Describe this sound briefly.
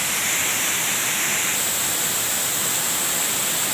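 Waterfall pouring onto rocks close by.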